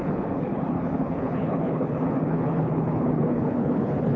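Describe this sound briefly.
Diesel shunting locomotive running past on the adjacent track as it runs around its train.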